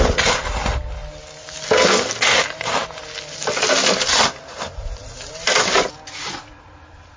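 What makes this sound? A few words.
shovel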